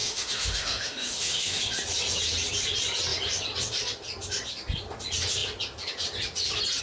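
Milk simmering in a pan as it curdles with lemon juice into chhena, giving a faint crackling, bubbling hiss of many tiny ticks. A few soft low thumps near the start and about four and a half seconds in.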